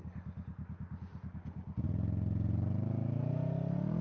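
Kawasaki motorcycle engine idling with an even, pulsing beat. About halfway through it gets suddenly louder, and its pitch climbs steadily as the bike accelerates away.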